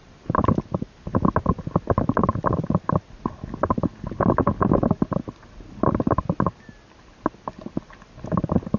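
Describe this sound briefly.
Muffled underwater sound through a camera's waterproof housing.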